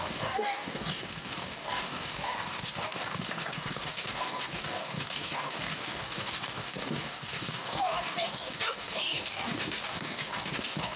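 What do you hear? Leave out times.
A horse's hoofbeats on the sand footing of a riding arena as it canters under a rider, with people talking in the background.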